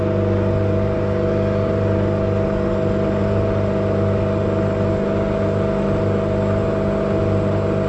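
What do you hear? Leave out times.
Outboard motor of a small boat running steadily at cruising speed, a constant hum with no change in pitch.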